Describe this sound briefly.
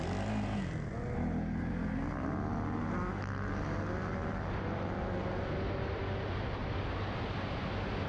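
CFMOTO CForce 625S ATV's single-cylinder engine running as the quad is ridden along a muddy track.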